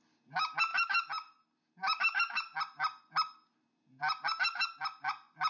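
Specklebelly goose call blown in three short bursts of rapid clucks, about six to eight sharp notes in each, imitating white-fronted geese clucking to one another; the caller's voice is put into the call to give the gravelly sound of a mature bird.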